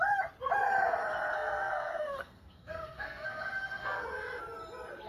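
Rooster crowing twice: two long cock-a-doodle-doo calls in a row, the second a little quieter than the first.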